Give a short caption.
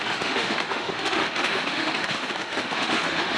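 A ladder of fireworks burning as it climbs into the sky: a dense, continuous crackle of many small pyrotechnic charges going off in rapid succession, steady throughout.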